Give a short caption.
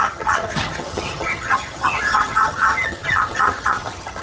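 A flock of ducks quacking in short calls.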